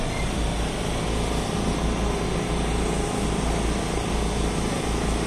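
Madrid Metro Serie 5500 train running, heard from inside the car: a steady low rumble with running noise.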